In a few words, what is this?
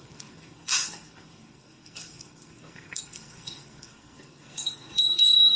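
metal clink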